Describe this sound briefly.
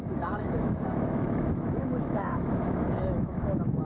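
A fishing boat's engine running with a loud, steady low rumble. Men's voices call out over it several times.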